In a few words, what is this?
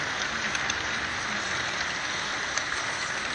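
model train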